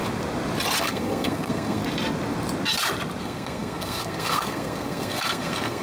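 Long-handled shovel digging into soil and small stones: four or five short scraping strokes a second or two apart, the loudest about two and a half seconds in, as the ground at the pond edge is dug out and levelled.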